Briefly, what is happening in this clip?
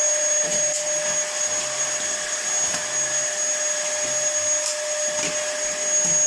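Bagless Dyson cylinder vacuum cleaner running steadily: an even rushing hum with a steady high whine over it, and a few brief clicks.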